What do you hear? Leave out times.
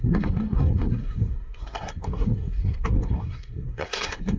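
Wind buffeting the microphone as an uneven low rumble, with scattered knocks and rustles of pots and other objects being handled.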